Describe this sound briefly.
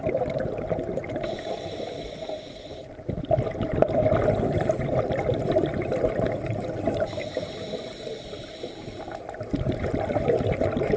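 Scuba breathing heard underwater.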